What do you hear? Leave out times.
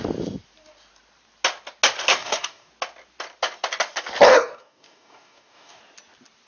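American Staffordshire terrier pawing at a plastic toy keyboard: clattering clicks of paws on the plastic keys, broken by a few short dog barks.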